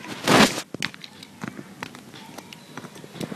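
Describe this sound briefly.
Handling noise as a USB pen drive is pushed into an OTG adapter cable.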